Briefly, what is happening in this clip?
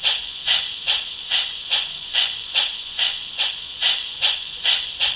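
Recorded steam-locomotive chuffs played by an ESU LokSound 3.5 sound decoder through a small capsule speaker in a Regner 'Kathi' garden-railway steam loco model.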